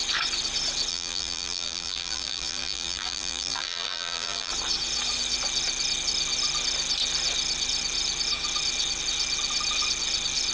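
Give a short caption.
Steady chorus of night insects, several high-pitched trills overlapping without a break.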